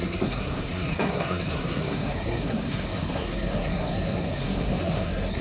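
Steady hum of warehouse machinery with a faint high whine, broken by a sharp knock about half a second in and a louder one near the end as a cardboard produce box is set down on a stack.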